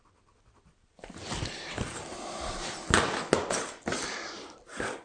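A long straightedge slid and set into place on a painted steel roofing sheet: a couple of seconds of scraping, with several sharp knocks as it is positioned.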